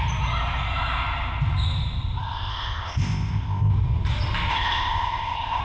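Volleyball rally in a gymnasium: the ball is struck sharply three times, each hit a short slap with a thud, over a steady hubbub of spectators' voices echoing in the hall.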